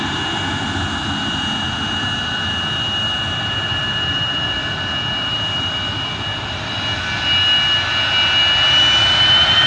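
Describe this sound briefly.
Boeing 737-200's Pratt & Whitney JT8D turbofan engines whining and rumbling as the jet taxis.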